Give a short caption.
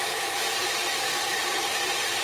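A WD Austerity 2-8-0 steam locomotive standing and hissing steam.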